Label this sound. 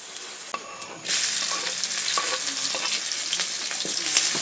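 frying food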